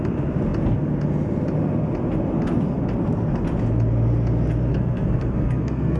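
Car engine and road noise heard from inside the cabin while driving, a steady low rumble, with faint ticks about twice a second.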